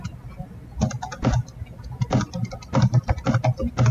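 Typing on a computer keyboard: faint, irregular key clicks that begin about a second in and come several times a second.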